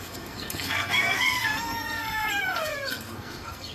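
A rooster crowing once, starting about a second in: a short rising opening that breaks into a long note falling in pitch, about two seconds in all.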